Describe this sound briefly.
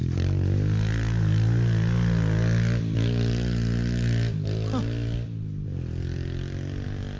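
Kawasaki KLX pit bike's small four-stroke single-cylinder engine revving up and down as the bike rides past.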